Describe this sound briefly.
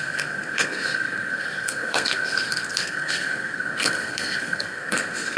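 Paper sticker being peeled slowly off its backing sheet by hand: faint crackles and a dozen or so sharp little ticks spread through, over a steady faint high tone.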